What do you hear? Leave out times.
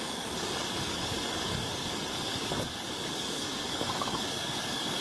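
Waterfall and its rushing water making a steady, even roar, with a light knock now and then.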